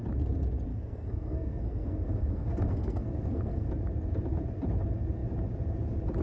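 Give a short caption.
Diesel engine of a concrete mixer truck running steadily with a loud, even low rumble, with a few brief clicks or rattles over it.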